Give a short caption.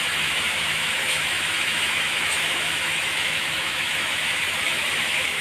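A Toyota forklift's engine running under load as it carries a heavy log.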